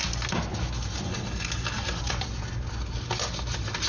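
Paper and packaging being handled as a folded handwritten note is taken out of an opened mail package: soft rustling with a few light clicks, the sharpest about half a second in.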